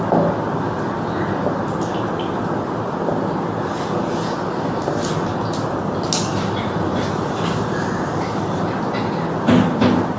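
Vinegar pouring in a thin stream from a plastic bottle into a glass bottle, a faint, steady trickle. A few light clicks, and a louder knock about nine and a half seconds in, come from the bottles being handled.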